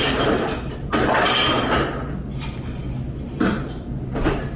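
Tableware being handled on a table: two short clattering, scraping noises, then a sharp knock about three and a half seconds in and a softer one near the end, as of things being set down.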